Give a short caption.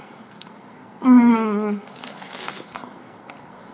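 A woman chewing a mouthful of a soft tortilla chicken Caesar wrap.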